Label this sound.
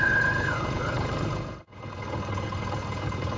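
vehicle horn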